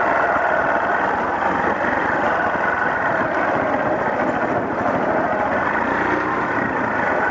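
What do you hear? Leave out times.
Off-road motorcycle engine running as the bike rides a rough dirt trail, heard from on the bike, its pitch wavering with the throttle.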